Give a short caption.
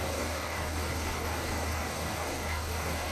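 Borewell drilling rig running steadily: a loud, unchanging engine and compressor drone with a strong low hum and a thin high whine.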